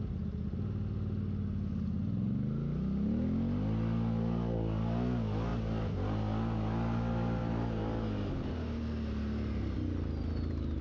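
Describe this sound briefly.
Can-Am Outlander XMR 1000 ATV's V-twin engine running at low revs over rough trail.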